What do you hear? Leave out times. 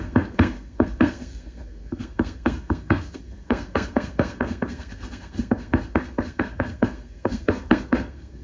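Oil pastel crayon scrubbed back and forth on paper over a wooden tabletop.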